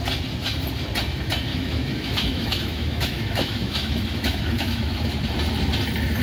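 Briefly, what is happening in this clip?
LHB passenger coaches of an intercity train rolling past at close range: a steady low rumble with a continuous run of wheel clicks and clatter over the rails.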